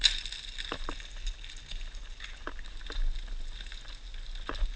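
Boots and a trekking pole clicking and scraping on loose rock and scree, a dozen or so irregular knocks, over a steady low rumble of wind on the microphone.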